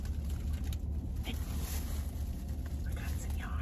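Steady low hum of a car's cabin, with a few faint handling sounds as a spool of thread is picked up, and a brief murmur of voice near the end.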